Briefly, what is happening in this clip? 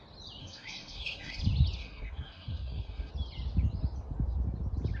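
Songbirds singing outdoors in spring, with quick, varied chirps and short phrases that overlap and never stop for long. An uneven low rumble runs underneath.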